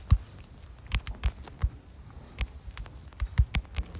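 Typing on a smartphone's touchscreen keyboard: a dozen or so light taps in quick, irregular runs as a phrase is entered letter by letter.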